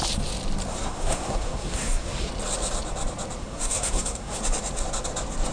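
Broad chisel tip of an ArtX alcohol marker dabbing and stroking on sketchbook paper, a faint scratching of felt on paper in several short strokes as small flower petals are laid down.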